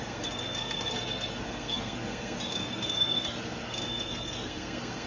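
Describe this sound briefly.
Blown film extrusion line running: a steady machinery hum and blower noise.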